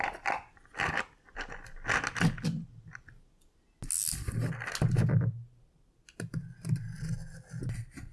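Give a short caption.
Clear plastic shrink wrap on a small cardboard box being slit with a utility knife and torn off, in irregular bursts of crinkling, scraping and tearing, with the box handled in between.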